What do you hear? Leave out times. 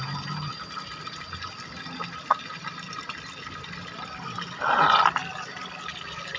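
Shallow muddy water trickling and dripping steadily.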